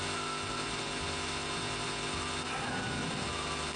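Steady electrical hum with a faint hiss: the background noise of the voice-over recording, heard in a pause between spoken phrases.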